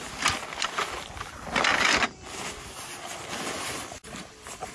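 Nylon tent fabric rustling and crinkling against a plastic ground tarp as a folded tent is pulled out of its bag, in a few short bursts with the loudest about two seconds in.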